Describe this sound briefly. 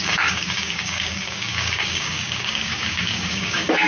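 Butter sizzling on a hot tawa as bread sandwiches fry in it.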